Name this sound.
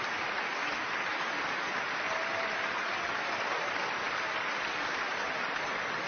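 applause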